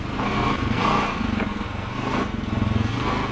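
Honda Foreman 500 ATV's single-cylinder four-stroke engine running steadily at low speed.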